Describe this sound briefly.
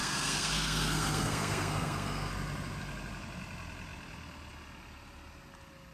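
Two motor vehicles passing one after the other, each engine and its road noise rising to a peak and fading away.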